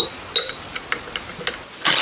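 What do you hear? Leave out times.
Hand tools and metal engine parts clinking and knocking during the assembly of a small gasoline generator engine.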